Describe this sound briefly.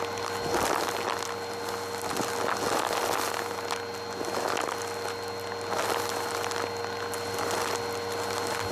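Bissell Purple Helix vacuum running steadily through its hose and dusting brush, with irregular crackling and rattling as lint, glitter and confetti are sucked up the hose.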